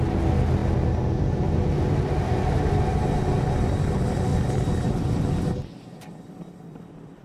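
Deep rocket-engine rumble from a Starship prototype's Raptor engines during its landing burn, cutting off suddenly about six seconds in.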